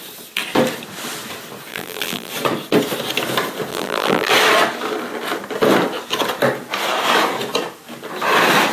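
A cardboard box being opened and a CPU cooler in a clear plastic clamshell slid out of it: irregular scraping and rustling of cardboard and plastic, with a few light knocks.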